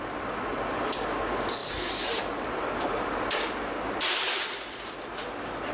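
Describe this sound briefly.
A sheet of flat glass being worked by hand on a wooden table.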